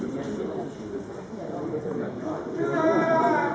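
Indistinct voices talking in a large, echoing hall, with one voice calling out in a long, drawn-out tone near the end.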